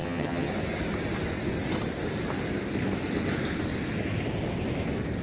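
Sea surf washing on a rocky shore, with wind buffeting the microphone: a steady rushing noise.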